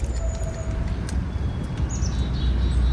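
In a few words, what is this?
bird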